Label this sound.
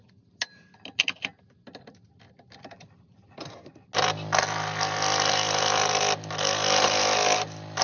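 wood lathe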